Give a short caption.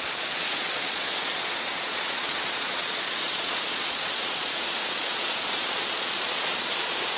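Ratera waterfall pouring over rocks: a steady, even rushing of falling water.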